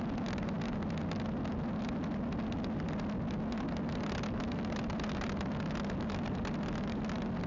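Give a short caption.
Steady wind and road rumble on a Tectectec Xpro 1 action camera carried along on a moving road bike: a loud, unchanging rushing noise with a low hum, and no separate events.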